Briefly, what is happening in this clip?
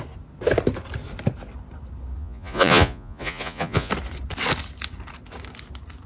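Cardboard boxes and wrapped packets being handled and opened.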